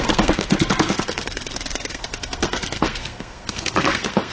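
Paintball markers firing rapid streams of shots, many overlapping, thinning out briefly about three seconds in before picking up again.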